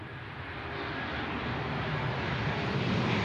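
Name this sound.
jet airliner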